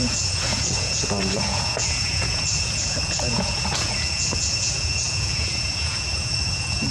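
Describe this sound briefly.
Insects chirping: a steady high-pitched trill with rapid pulsed chirps coming in runs, over a low steady rumble, with scattered faint clicks.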